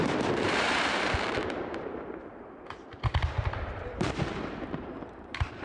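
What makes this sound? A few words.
fireworks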